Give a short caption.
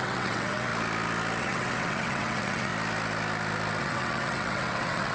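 Swaraj 855 FE tractor's diesel engine running hard and steady at close range while pulling a harrow.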